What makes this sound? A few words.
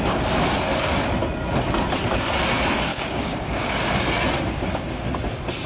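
freight train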